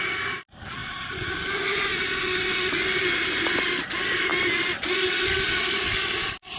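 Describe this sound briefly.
Small electric motors and plastic gearboxes of a toy RC excavator whirring steadily as it crawls on its tracks. The sound breaks off abruptly a few times.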